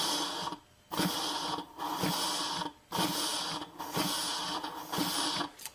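Compressed air blown in about five short blasts through a rubber-tipped air nozzle into an automatic transmission's case passage, hissing as it applies the B clutch (3-5 reverse clutch) piston. This is an air check of the clutch pack's seals for leakage.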